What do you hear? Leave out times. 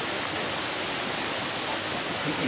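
Steady rush of a waterfall cascading into pools, with a thin steady high tone above it.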